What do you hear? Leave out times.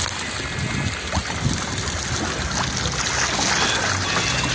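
Choppy sea water lapping and trickling against a small boat's hull, with wind on the microphone and a low steady hum underneath.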